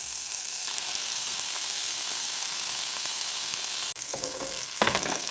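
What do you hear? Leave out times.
Pieces of bacon sizzling in a hot nonstick frying pan.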